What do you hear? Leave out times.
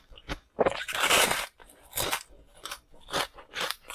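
Close-miked biting and chewing of a block of frozen ice: sharp cracks as pieces are bitten off.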